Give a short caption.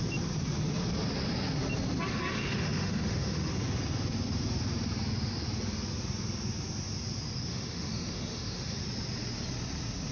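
Steady low rumble of a motor vehicle engine running close by, with a steady high buzz on top and a few faint clicks.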